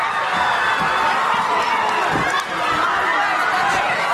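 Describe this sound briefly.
A crowd of teenage students cheering and screaming together. It breaks out suddenly and holds at full strength.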